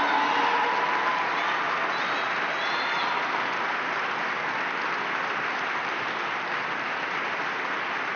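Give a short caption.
Sustained applause from a large audience, slowly fading over the stretch.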